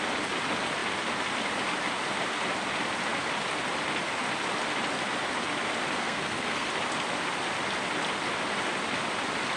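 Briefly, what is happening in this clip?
Steady rain falling, an even hiss.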